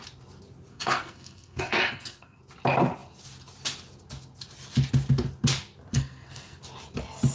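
Metal bench scraper knocking against the counter as it squares off the edges of a slab of cookie dough, about one sharp knock a second, followed by quicker, softer taps and pats as the dough is pressed flat by hand.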